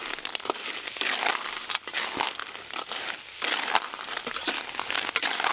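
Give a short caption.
River snails frying in a large metal wok, a steady sizzle.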